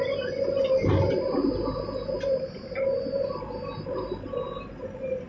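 JCB 3DX backhoe loader's diesel engine running with a steady drone while the backhoe works, with a thin high whine over the first half. About a second in comes a single heavy thump as the bucket's load of earth drops into the tractor trolley.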